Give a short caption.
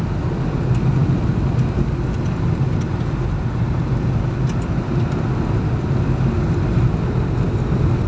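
Steady low rumble of a car driving on a snow-packed road, heard from inside the cabin: tyre and engine noise at an even cruising speed.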